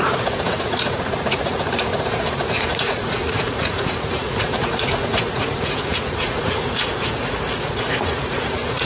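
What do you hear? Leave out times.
Small clicks and light scrapes of a screwdriver turning a grip screw and a grip panel being fitted on a small pistol's metal frame. About five sharper clicks stand out, spread through, over faint scattered ticking.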